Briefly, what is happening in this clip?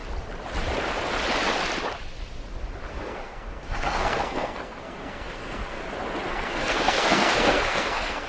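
Baltic Sea surf.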